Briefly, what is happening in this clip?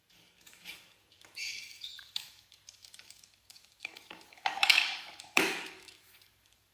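Irregular taps, knocks and clinks as a yellow-collared lovebird handles small toys on a hard tabletop, with a few metallic rings from a chrome desk bell. The sounds come in clusters.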